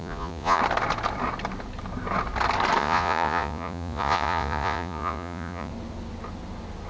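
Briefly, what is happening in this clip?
Crunchy Cheddar Jalapeño Cheetos being chewed.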